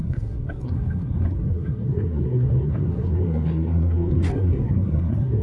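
Steady low engine and road rumble inside a moving car's cabin. Through the first half there is a regular light ticking, about three ticks a second, and about four and a half seconds in there is a single sharp click.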